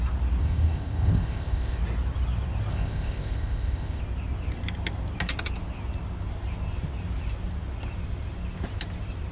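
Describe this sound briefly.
Scattered small clicks and taps of a screwdriver and small parts being worked on an outboard engine's carburetor area, over a steady low hum. A few sharper clicks stand out.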